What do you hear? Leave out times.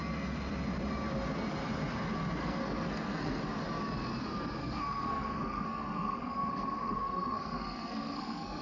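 Low-floor electric trams running on curved track, with a low rumble and drawn-out high-pitched wheel squeal.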